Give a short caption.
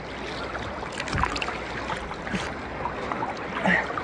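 Choppy sea water lapping and sloshing around a camera held at the surface.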